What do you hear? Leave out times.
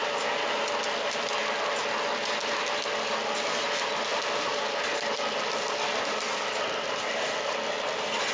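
Model freight train rolling along the layout track: a steady running rumble of the cars' wheels, dotted with fine clicks.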